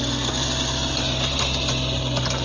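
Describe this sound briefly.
Mini excavator engine running steadily.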